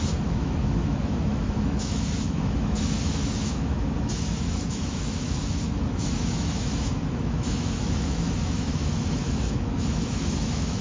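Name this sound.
spray gun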